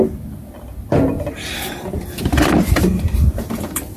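Handling noises: knocks and scrapes as a glass drink jar is set down and an acoustic guitar is shifted back onto the lap. The loudest is a rough scrape about two and a half seconds in, and the strings give a faint, brief ring when bumped.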